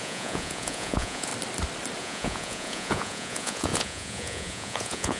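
Footsteps crunching and brushing through forest undergrowth: irregular snaps and rustles of leaves and twigs over a faint steady background hiss.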